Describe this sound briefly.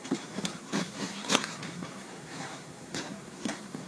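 Snow crunching under boots and knees, with a heavy fabric sheet rustling and scraping as it is spread on the ground: an irregular run of crunches.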